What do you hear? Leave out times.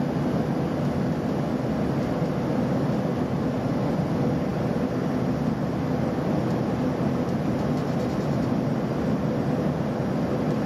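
Steady cabin noise of an Embraer ERJ-145 climbing after takeoff: its two rear-mounted Rolls-Royce AE 3007 turbofans and the rush of airflow heard from a seat over the wing, with a faint steady hum running through it.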